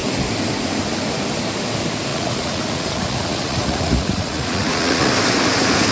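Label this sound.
stream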